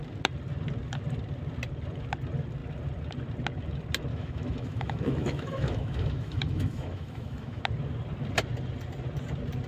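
Car driving on a wet road, heard from inside the cabin: a steady low engine and road rumble, with scattered sharp ticks of raindrops hitting the windshield and roof.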